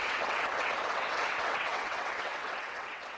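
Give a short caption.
Audience applauding at the close of a live stage performance.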